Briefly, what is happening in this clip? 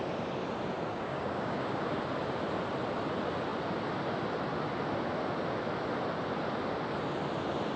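Spring floodwater pouring through the open spillway gates of a hydroelectric dam.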